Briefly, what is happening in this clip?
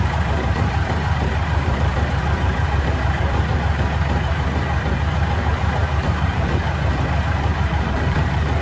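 An engine idling steadily, a low even drone with no change in speed.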